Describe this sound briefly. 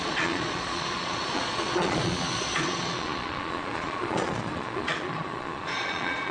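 MF4311 automatic band saw blade tooth-setting machine running.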